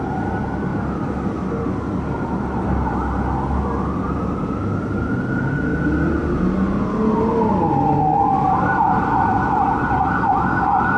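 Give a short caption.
Fire engine siren on a code 3 response, sliding slowly up and down in a wail.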